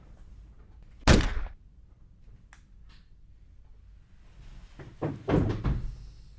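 A single loud, sharp thud about a second in, then a cluster of heavier knocks and thuds around four and a half to five and a half seconds in.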